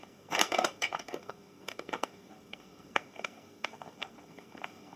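Light plastic-and-metal clicks and taps from a small screwdriver undoing the battery-cover screw on the back of a toy drone's plastic remote controller while the controller is handled. A quick cluster of clicks about half a second in, then scattered single ticks.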